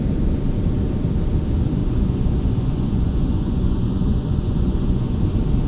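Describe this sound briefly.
Monroe Institute Hemi-Sync binaural-beat audio.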